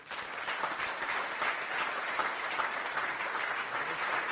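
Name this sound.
applause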